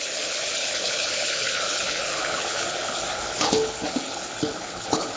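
Marinated mutton sizzling in hot oil in a pressure cooker over a high gas flame. In the second half come a few sharp metal clinks as the steel bowl and spoon knock against the cooker.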